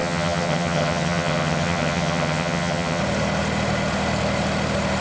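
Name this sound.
tractor engine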